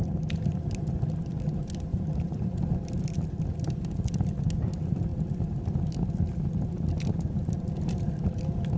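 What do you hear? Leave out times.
Fire in a clay stove burning with a steady low rumble and scattered sharp crackles.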